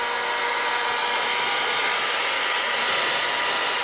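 Electric heat gun running steadily on its set heat, a constant blowing hiss with a faint whine, warming up to melt a golf club's ferrule and soften the hosel glue.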